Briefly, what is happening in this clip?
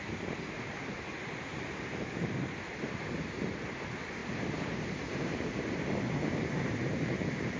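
Atlantic surf breaking against rocks below a cliff, a continuous wash of water, with wind gusting on the microphone.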